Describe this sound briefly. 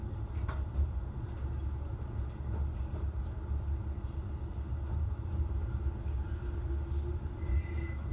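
Diesel railcar running with a steady low rumble and a few sharp clicks from the wheels over rail joints as it slows into a station.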